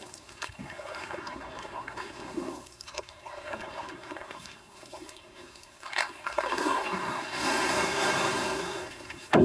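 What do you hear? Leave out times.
Kayak paddling.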